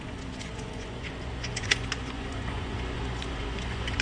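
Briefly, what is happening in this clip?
Tabby cat crunching dry kibble: a scatter of sharp, irregular crackly clicks.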